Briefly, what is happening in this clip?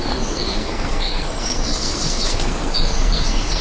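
Small woodland songbirds singing.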